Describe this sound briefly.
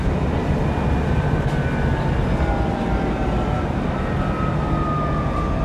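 Single-deck bus heard from inside the passenger saloon while under way: steady engine drone and road noise.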